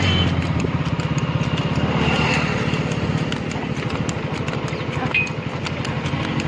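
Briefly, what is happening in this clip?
A motorcycle engine running steadily at road speed, with wind rushing past the bike it is filmed from.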